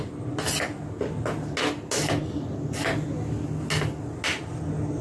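A metal spoon stirring thick idli batter mixed with ground carrot in a small steel bowl, with about six light clinks of the spoon against the bowl's side.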